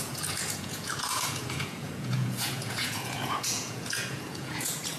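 Snow crab legs being picked apart by hand and eaten, close to the microphone: scattered short shell crackles and clicks with chewing, the sharpest crack about a second in.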